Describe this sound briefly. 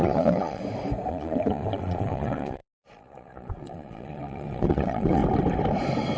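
Muffled underwater noise picked up through a camera housing.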